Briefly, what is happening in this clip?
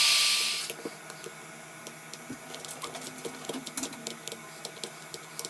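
Small hand tools clicking and scraping against an iPhone 8 Plus's glass back and frame, many quick irregular ticks.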